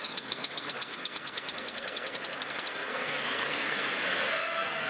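Live-steam model locomotive running, its exhaust beats coming fast and even, then giving way about three seconds in to a louder hiss of steam. A steady whistle-like tone, rising slightly in pitch, sounds near the end.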